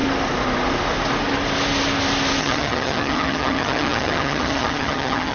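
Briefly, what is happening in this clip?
Scania S520 truck's V8 diesel running at low revs as the truck reverses slowly into a loading bay.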